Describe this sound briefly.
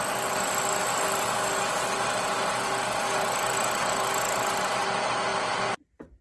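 Milling machine running with a slitting saw cutting a slit through a brass bushing.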